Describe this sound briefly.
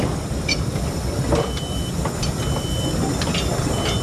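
Narrow-gauge steam locomotive and its train running past, with a steady rumble and clatter of wheels on the rails.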